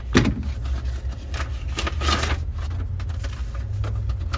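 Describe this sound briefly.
Paper envelope being opened and handled: irregular rustling and crinkling of paper.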